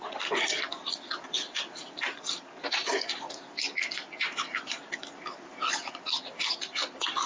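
Mouth sounds of eating a long strip of latiao (spicy gluten snack): wet smacking and chewing as the strip is drawn into the mouth, in quick irregular clicks.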